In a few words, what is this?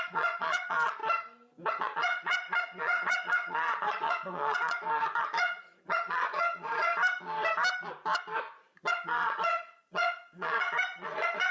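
goose call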